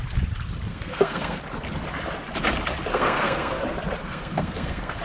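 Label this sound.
wind and waves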